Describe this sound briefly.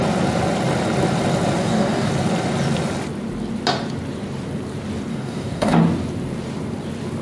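Syrup boiling hard in a stainless steel saucepan on a gas ring.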